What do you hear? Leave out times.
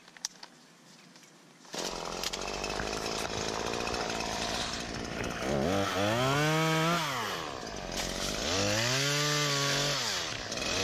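Stihl MS 150 two-stroke top-handle chainsaw.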